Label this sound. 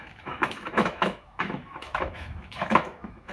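toy packaging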